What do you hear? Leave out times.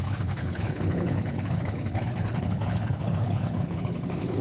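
Car engine running at low speed, a steady low hum that shifts in pitch a few times as it revs lightly.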